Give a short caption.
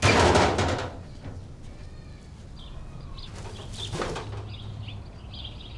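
Small birds chirping in runs of quick repeated notes over a low steady background hum.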